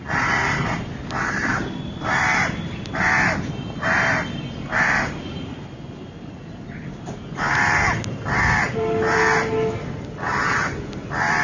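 A crow cawing repeatedly: two runs of short harsh caws, with a pause of about two seconds between them.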